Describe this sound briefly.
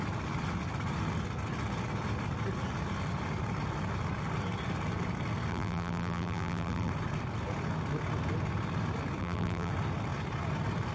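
Big-tire no prep drag cars, including a Ford Probe-bodied racer, running loud and rough at the starting line.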